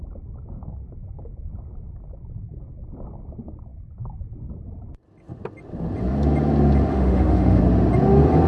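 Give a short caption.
A loud rush of noise fades in and cuts off suddenly, giving way to a muffled underwater rumble with small crackles.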